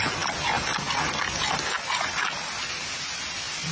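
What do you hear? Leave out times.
A giant panda chewing food, an irregular run of wet crunching and smacking clicks.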